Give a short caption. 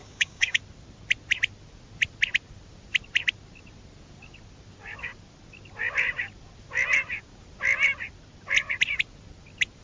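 Common quail calling over and over.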